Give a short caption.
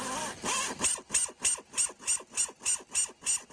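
A power drill bores out a broken hub-cap bolt in a truck's wheel hub.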